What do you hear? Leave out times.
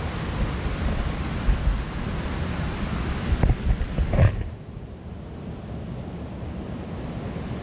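Steady rush of a nearby cascading mountain creek.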